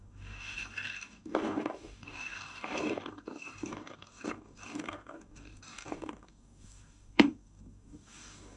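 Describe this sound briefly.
Knife chopping walnuts and figs on a cutting board.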